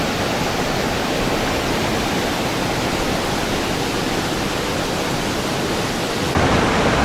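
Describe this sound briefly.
Waterfall pouring over a rock ledge into a pool: a steady, unbroken rush of falling water.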